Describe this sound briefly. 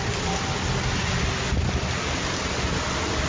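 Heavy thunderstorm rain pouring steadily onto the ground and a flooded street, a dense, even hiss.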